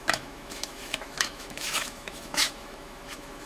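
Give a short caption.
Basketball trading cards being handled and flipped through by hand, with quiet, irregular slides and light ticks of card against card.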